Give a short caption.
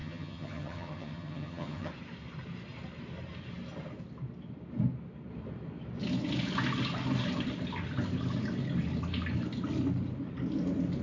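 Tap water running into a metal pot at a kitchen sink as glutinous rice is washed.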